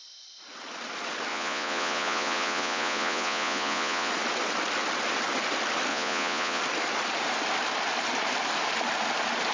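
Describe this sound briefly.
Steady rush of running water, like a stream.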